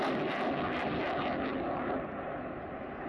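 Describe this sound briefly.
Eurofighter EF-2000 Typhoon's two EJ200 turbofans, loud and steady.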